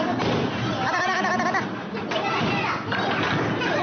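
Bowling alley chatter with a thump of a bowling ball landing on the lane as it is released. One voice calls out more clearly about a second in.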